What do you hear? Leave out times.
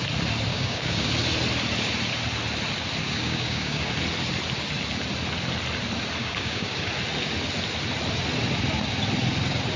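Motorcycles and cars driving through floodwater in heavy rain: engines running and tyres splashing through standing water over a steady rush of rain.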